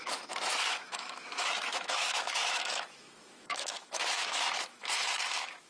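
A hand rummaging in a freezer drawer: plastic frozen-food bags crinkling and ice cubes clinking, in several short bursts.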